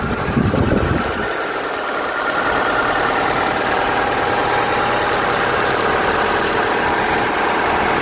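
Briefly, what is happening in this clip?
Mazda Demio's 1.3-litre four-cylinder petrol engine idling steadily, heard with the bonnet open.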